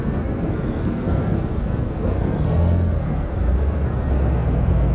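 Motor vehicle engine running with a low rumble, growing louder about two seconds in.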